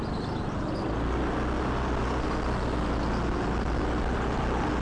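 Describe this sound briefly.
Go-kart engine running hard close to the microphone.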